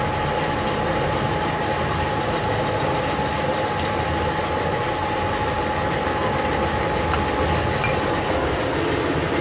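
Electric fan running: a steady whirring hum with a faint steady high tone, and two faint clicks near the end.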